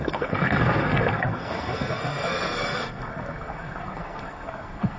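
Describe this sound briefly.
Scuba diver breathing underwater through a regulator.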